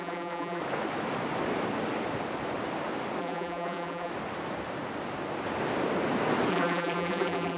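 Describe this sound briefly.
Ocean surf breaking and washing over a rocky shore.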